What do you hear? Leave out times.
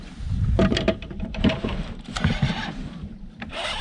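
Noises of a fishing kayak being moved about: water swishing with a series of knocks and clacks on the hull.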